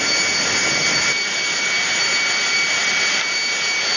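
Jet engine running steadily on the ground: a loud, even rush of hiss with a steady high-pitched whine over it. It cuts off suddenly near the end.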